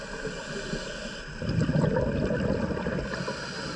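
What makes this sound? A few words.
water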